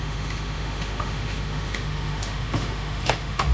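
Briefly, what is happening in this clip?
Gloved hands peeling shell-on shrimp from a wet chili marinade and chewing them.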